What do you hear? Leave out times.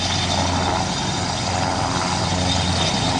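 Airbus EC725 Caracal twin-turbine helicopter running steadily as it flies in low and descends to a hover for landing.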